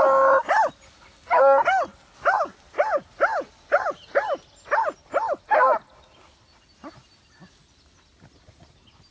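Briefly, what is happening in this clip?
Two hounds baying while running: a quick string of short chop barks, a lull.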